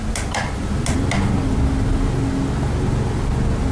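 The small plastic push button on a Playmobil toy fire engine's roof clicking as it is pressed and released, two pairs of short clicks about half a second apart, switching on the truck's flashing blue lights.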